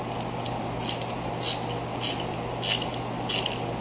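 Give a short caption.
A ratchet turning a 3/8-16 bottoming tap into a rusty exhaust-manifold bolt hole in a 351 Windsor cylinder head to clean the threads.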